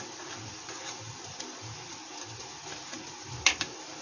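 A steel slotted spoon clinking and scraping against an aluminium kadai as sticky imartis are turned in sugar syrup: a few sharp clinks, the loudest a little over three and a half seconds in, over a faint low pulsing hum.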